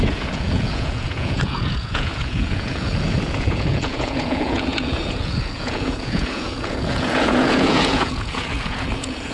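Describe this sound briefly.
Mountain bike descending a dirt trail: wind buffeting the microphone and tyres rumbling over the dirt, with frequent knocks and rattles from the bike over bumps.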